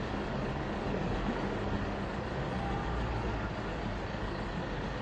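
Steady outdoor city noise: traffic and engines running, an even hiss over a low rumble with no distinct events.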